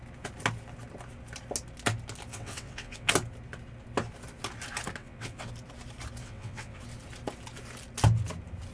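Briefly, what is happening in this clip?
Scattered clicks and light taps of trading-card boxes, packs and cards being handled and opened.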